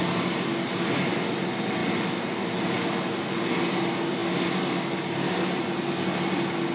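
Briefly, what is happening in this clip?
Plastic profile extrusion line with a caterpillar belt haul-off running, making cable trunking.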